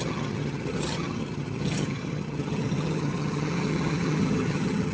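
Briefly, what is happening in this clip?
Kohler engine on a Craftsman riding mower idling very low with a slow, uneven beat while its idle speed is screwed down.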